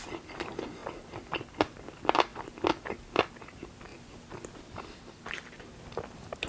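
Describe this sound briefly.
Close-miked crunching and chewing of tempura-battered fried chicken wings: irregular sharp crunches of the crisp batter between stretches of chewing.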